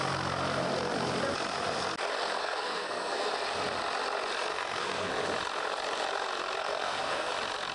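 A turboprop aircraft engine running at idle, a steady rushing hiss, with a low hum that stops about two seconds in.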